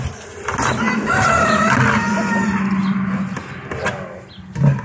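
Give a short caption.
Pit bull mouthing and shoving an empty plastic 5-gallon pail across grass: repeated knocks and scrapes of the plastic.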